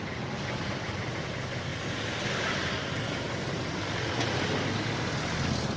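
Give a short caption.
Small motorcycle being ridden in night traffic.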